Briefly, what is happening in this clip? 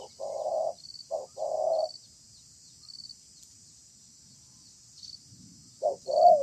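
Spotted dove cooing.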